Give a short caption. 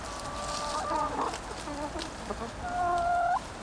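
Hens clucking in short, scattered calls with light ticks as they scratch and peck over a compost pile.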